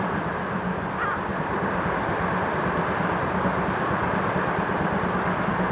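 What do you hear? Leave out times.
Distant double-headed steam train, a C11 and a C10 tank locomotive, working along the far bank, heard as a steady rumble blended with the rush of the river's shallows.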